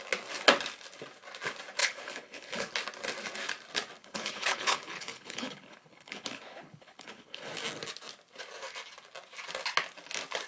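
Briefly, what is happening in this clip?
Latex modelling balloons being twisted and pressed together by hand: irregular rubbing, crinkling and scraping of inflated latex against latex and skin.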